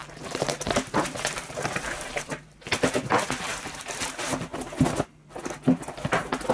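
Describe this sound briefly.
Plastic packaging being torn open and crinkled in long stretches of rustling.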